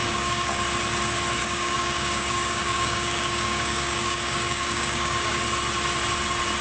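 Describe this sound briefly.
Sawmill saw and its drive motor running free with a steady whine, the blade not yet in the log.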